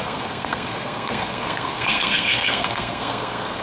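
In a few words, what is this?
bird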